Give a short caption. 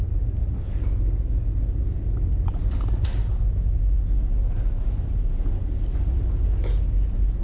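Steady low rumble of a ferry under way, heard inside the ship, with a few faint knocks.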